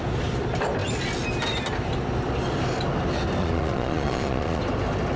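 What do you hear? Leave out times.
ZCU-20 diesel locomotive idling close by with a steady, loud engine note, and a few sharp metallic clanks from the coupling work.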